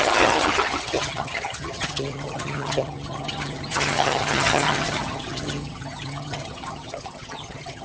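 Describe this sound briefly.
Shallow water splashing and dribbling as catfish are scooped with a plastic basket from a nearly drained concrete tank, the fish thrashing in the shallow water.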